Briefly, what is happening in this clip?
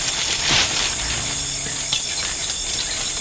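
Night insects chirring steadily.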